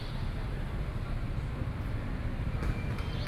鹽埕區光明里, Kaoshiung City - The plaza at night
The plaza at night, Traffic Sound, Birds singing